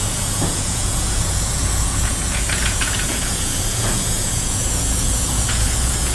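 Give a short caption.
Aerosol can of spray adhesive hissing steadily as it is sprayed over a plywood sheet.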